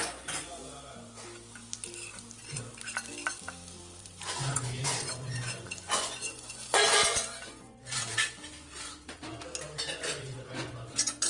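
Steel ladle stirring and clinking in a pot of dal payasam as ghee-fried coconut, cashews and raisins are tipped in, with a louder burst of sizzling about six and a half seconds in as the hot ghee hits the payasam.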